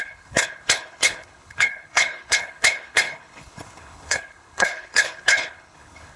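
Lump hammer tapping a new rear wheel bearing's outer race down into a Nissan Micra brake drum: about a dozen sharp metallic knocks, roughly three a second, each with a short ring. The knocks pause briefly a little past halfway, then resume and stop about two-thirds of the way through, as the bearing reaches its seat.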